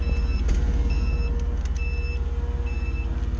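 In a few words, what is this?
forklift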